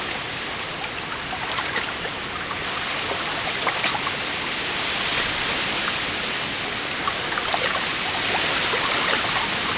stormy late afternoon, small pier, wind blows through reed, coot calls
the city, the country & me: june 13, 2015